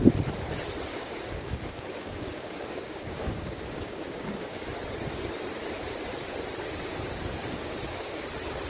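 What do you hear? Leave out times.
Steady outdoor background noise like wind on the microphone.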